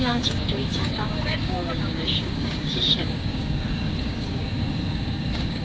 Taipei Songshan Airport, Taiwan - Into the aircraft
Into the aircraft